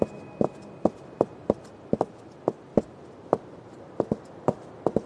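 Footsteps of two people walking on stone paving, hard soles clicking in an uneven patter of about three steps a second.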